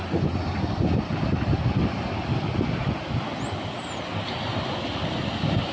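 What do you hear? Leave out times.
Small waves breaking and washing up a sand beach, a steady surf hiss.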